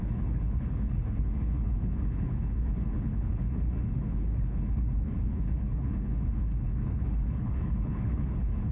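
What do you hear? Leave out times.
Steady low rumble of a car's engine and tyres, heard from inside the cabin at highway speed.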